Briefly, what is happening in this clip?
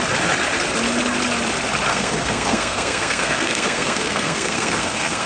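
Steady hiss of running water, with faint distant voices now and then.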